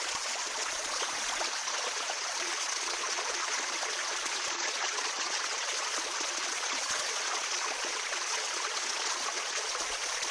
Kronach, Deutschland - Dobergrundbach
Der Dobersgrundbach Frühjahr 2013